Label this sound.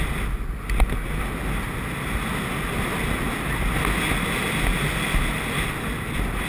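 wind noise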